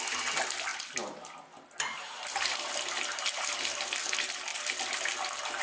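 Water running from a bathtub tap into a filling tub, a steady splashing hiss. It dies down for a moment about one and a half seconds in, then comes back suddenly at full flow.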